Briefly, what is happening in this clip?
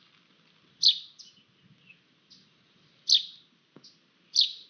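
Common buzzard chicks peeping in the nest.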